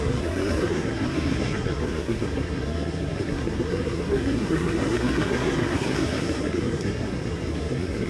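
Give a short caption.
Freight train of covered hopper cars rolling past.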